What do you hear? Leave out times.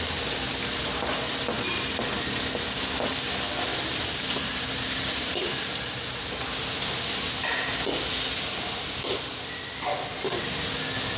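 Chopped garlic and sliced onions sizzling in hot oil in an aluminium wok: a steady frying hiss, with sharp clacks and knocks now and then as a plastic chopping board and a metal ladle strike the wok while the food is scraped in and stirred.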